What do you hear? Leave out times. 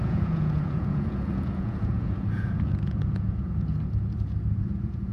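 Steady low drone of a car's engine and tyres heard from inside the cabin while driving on a wet road.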